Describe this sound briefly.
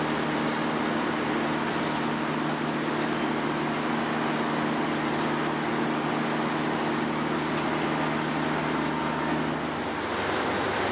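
KiHa 66/67 diesel railcar standing at a platform, its engine running at idle with a steady hum of several tones.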